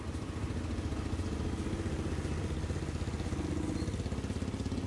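Motorcycle engine running as the bike is ridden along, a fast, even low pulsing.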